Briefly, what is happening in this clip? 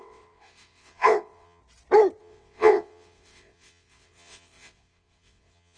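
Young Leopard Coonhound pup barking treed, head up at a squirrel hide in a tree: a string of short barks, the sign that it has the quarry treed.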